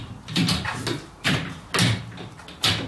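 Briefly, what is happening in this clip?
Metal venetian blind being fitted.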